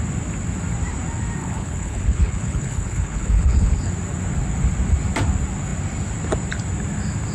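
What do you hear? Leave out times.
Dusk ambience over tropical forest: insects trilling steadily at a high pitch, with scattered short bird calls. A low rumble runs underneath, and a few faint ticks come through.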